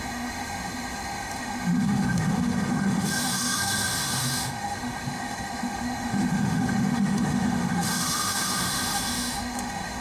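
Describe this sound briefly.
Scuba diver breathing through a regulator underwater.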